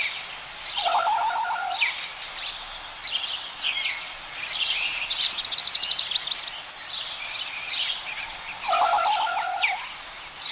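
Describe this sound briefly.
Small birds chirping and twittering busily and without a break.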